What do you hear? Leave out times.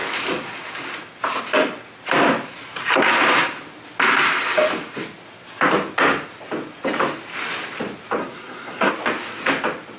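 Pine boards being slid across and set down on a wooden worktable.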